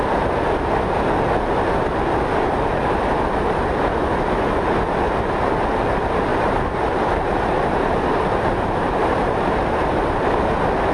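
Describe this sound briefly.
Steady road and wind noise of a vehicle driving along a highway. It is an even noise, strongest in the low and middle range, and holds the same level throughout.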